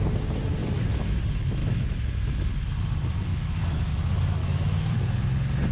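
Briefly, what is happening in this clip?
Wind buffeting the microphone on a moving BMW F900XR motorcycle, with the bike's parallel-twin engine droning low and steady underneath.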